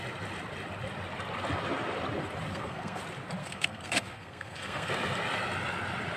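Sea water washing and splashing among shoreline rocks, growing louder over the last couple of seconds, with a few sharp clicks around the middle.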